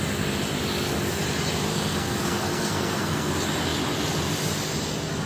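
Street traffic: a steady engine drone over continuous road noise, the drone fading a little near the end.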